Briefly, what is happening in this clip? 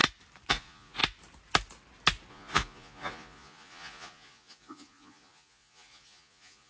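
Hammer striking stone.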